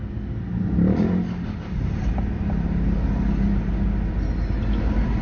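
Ford Everest engine being started: it catches about half a second in and settles into a steady idle at about 1,000 rpm. The engine has just been topped up with oil, which had been running low.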